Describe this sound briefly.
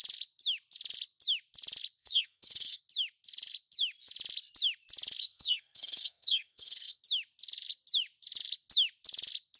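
Male ciblek gunung, a mountain prinia, singing loudly.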